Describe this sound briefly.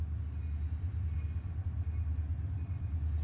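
Union Pacific diesel-electric locomotives pulling an intermodal freight train.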